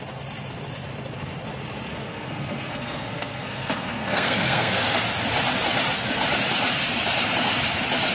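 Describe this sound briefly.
Hitachi HBU-20 diesel locomotive approaching with a steady engine drone.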